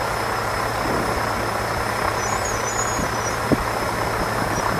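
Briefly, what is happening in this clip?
Cessna 150's four-cylinder Continental O-200 engine idling, heard from inside the cabin as a steady, muffled drone.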